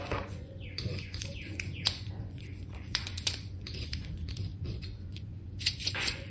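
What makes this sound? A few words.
plastic bag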